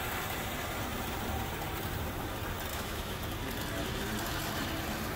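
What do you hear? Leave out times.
Toy model steam locomotive running around a circle of track.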